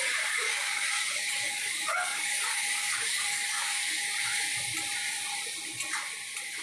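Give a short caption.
Water just added to hot masala in an aluminium kadai sizzling with a strong hiss that slowly dies away as the pan cools. A metal spatula knocks and scrapes against the pan a few times.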